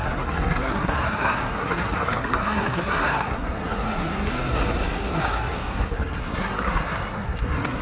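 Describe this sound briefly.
Mountain bike being ridden along a trail: wind rushing over the action camera's microphone and tyres rolling over rough ground, with frequent sharp knocks and rattles.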